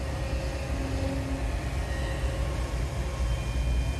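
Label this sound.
bulldozer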